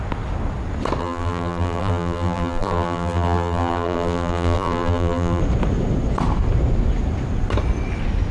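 Tennis rally: a tennis ball struck back and forth with rackets, five sharp strikes about every one and a half to two seconds, with fainter ball bounces between them, over a low steady rumble.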